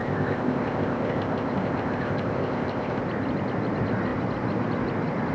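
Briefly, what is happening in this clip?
Steady rush of water flowing over the dam's weir and spillway, an even noise with no breaks.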